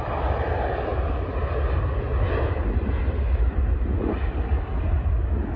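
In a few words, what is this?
jet airliner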